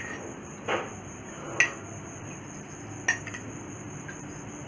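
A steel spoon clinking against a glass bowl while oil is ladled out: three sharp clinks with a short ring, the loudest near the middle.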